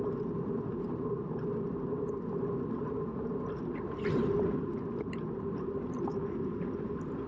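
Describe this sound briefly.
Steady rumble of wind and road noise while riding in a road bicycle race.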